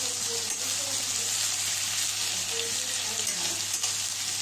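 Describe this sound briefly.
Sliced onions sizzling steadily in hot mustard oil in a kadai on medium heat, with a metal spatula scraping and stirring them through the oil, over a steady low hum.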